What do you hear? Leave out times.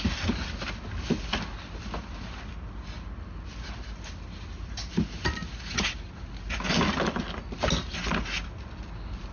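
Small metal parts clinking and packing material rustling as parts are taken out of a styrofoam-packed cardboard box, in scattered clicks and rustles.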